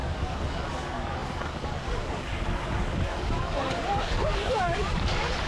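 Wind rumbling on the microphone of a skier's camera as they glide down a groomed slope, with skis hissing over the snow and a hubbub of distant voices behind; a few voices come through more plainly near the end.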